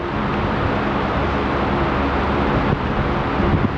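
Loud, steady rushing room noise with a low hum underneath and no voice.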